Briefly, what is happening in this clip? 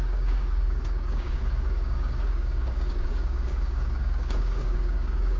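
Zetor 16145 tractor's turbocharged diesel engine running steadily, heard from inside the cab, with a few short clicks and knocks.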